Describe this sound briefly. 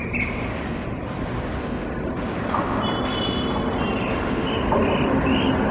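Indian Railways WAP7 electric locomotive and its express coaches approaching, a steady rumble that grows louder as the train nears.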